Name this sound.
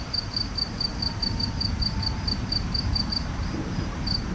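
cricket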